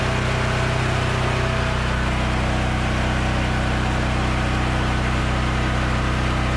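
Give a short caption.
BlackMax BM10700JR portable generator with a 13 hp Honda engine, running steadily with no load on its output.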